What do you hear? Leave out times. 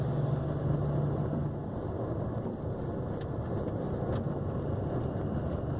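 Steady engine drone and road noise heard from inside the cab of a vehicle cruising on a highway.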